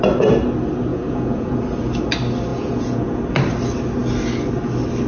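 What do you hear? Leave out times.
Wooden spatula stirring and scraping through simmering jaggery syrup in a non-stick pan, with a few light knocks.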